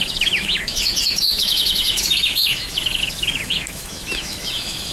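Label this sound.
songbird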